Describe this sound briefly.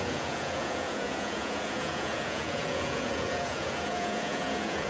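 Dyson Ball upright vacuum cleaner running steadily over carpet, a steady rushing with a thin whine.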